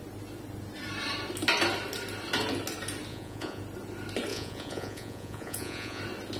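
A long stainless-steel ladle stirring milk in a large steel stock pot, scraping and clinking irregularly against the pot, while melted china grass (agar) is poured slowly into the milk in a thin stream. A steady low hum runs underneath.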